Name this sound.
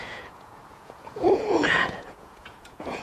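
breathing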